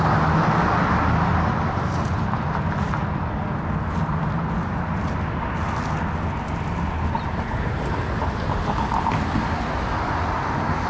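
Outdoor city street ambience: a steady low rumble of road traffic with a faint hiss above it, easing a little over the first couple of seconds.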